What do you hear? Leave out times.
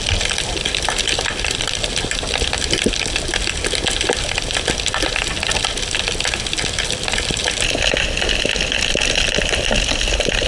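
Underwater ambience picked up by a GoPro in its housing on the seabed: a faint steady hiss scattered with frequent sharp clicks and crackles.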